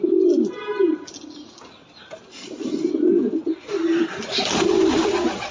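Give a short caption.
Domestic racing pigeons cooing over and over, low calls that rise and fall in pitch.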